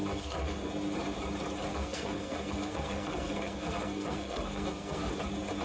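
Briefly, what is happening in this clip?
Samsung front-loading washing machine turning its drum during a wash, the motor humming steadily under repeated low thumps of the wet load tumbling.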